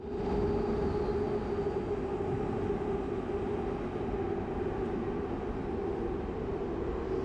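A train running along an elevated brick railway viaduct: a steady rumble with a held mid-pitched hum.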